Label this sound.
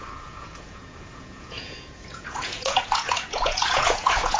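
fish splashing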